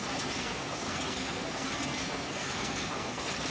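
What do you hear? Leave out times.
A 9 oz paper cup forming machine with a hot-air sealing unit running, making a steady, rhythmic mechanical clatter.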